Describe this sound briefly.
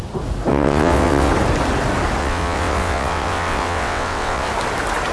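Swollen, muddy river in flood rushing and churning over rocks.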